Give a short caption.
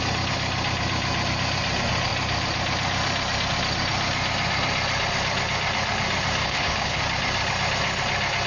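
Toyota 2E carbureted 1.3-litre four-cylinder engine idling steadily, warming up after a cold start with its Aisan carburetor's automatic choke working.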